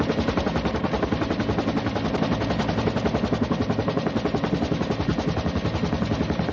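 Helicopter rotor chopping at a rapid, even beat, loud and steady.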